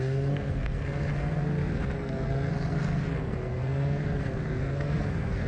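Ski-Doo Expedition SE 900 ACE Turbo snowmobile's three-cylinder turbocharged four-stroke engine running at a steady cruise, pulling through deep fresh snow, its pitch wavering slightly up and down with small throttle changes.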